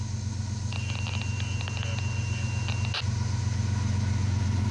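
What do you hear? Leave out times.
Diesel locomotives of an approaching Norfolk Southern freight train rumbling steadily, growing slowly louder as they draw near.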